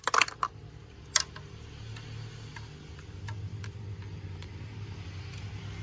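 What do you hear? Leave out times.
Plastic toys and a plastic toy fishing rod knocking and clicking against each other and the tank, in scattered sharp knocks, some in quick clusters of two or three, over a low rumble that swells and fades.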